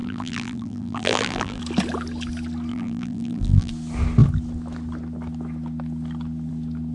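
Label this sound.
fish splash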